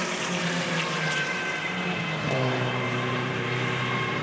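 Sports cars' engines running hard on a race-circuit straight, with the engine notes holding and stepping in pitch. About two and a half seconds in, a deeper, steady engine note comes to the fore.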